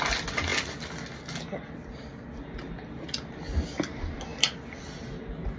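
Close-up eating sounds of raw cornstarch: a plastic fork stirring and scraping powdered cornstarch in a metal bowl, with a few sharp clicks in the middle. Runs of low, regular chewing thumps come just after the start and again near the end.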